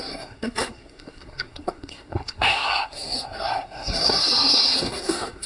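Sucking and slurping marrow out of the open end of a cooked beef marrow bone. Small wet mouth clicks come first, then, from about halfway, longer hissing slurps as air and marrow are drawn through the lips.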